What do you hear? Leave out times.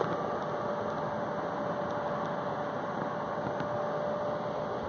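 Steady low hum and hiss of room tone.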